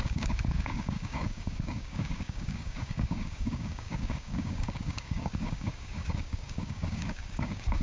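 Small waves slapping against a plastic kayak hull: irregular low, hollow knocks, several a second.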